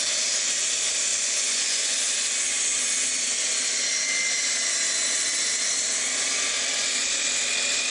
Sound effects > Other mechanisms, engines, machines
TOOLPowr-Distant Electric Saw, Cutting Wood Nicholas Judy TDC
An electric saw cutting wood in distance.
distance, wood